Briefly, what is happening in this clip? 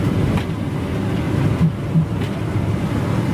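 Inside a coach bus travelling at speed: a steady low drone of engine and road noise, with a few short knocks and rattles from the bodywork scattered through.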